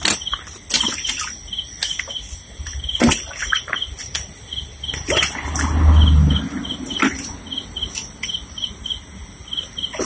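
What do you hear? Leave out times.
Water splashing and sloshing in short sharp bursts as a hand sorts wriggling live snakehead fish in a plastic tub.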